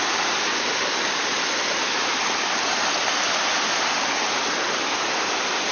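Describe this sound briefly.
Rushing water of a mountain stream and waterfall: a steady, unbroken hiss.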